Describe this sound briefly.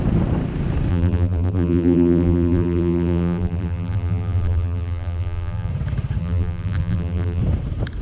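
Motorcycle engine running while riding, with wind buffeting the microphone.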